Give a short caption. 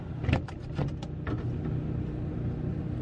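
A steady low mechanical hum, with a few sharp knocks and clatters of a food container being handled on a refrigerator shelf.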